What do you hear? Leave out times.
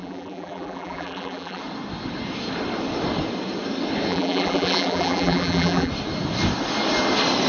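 Jet airliner's turbofan engines running on the runway: a steady engine rumble with a faint high whine.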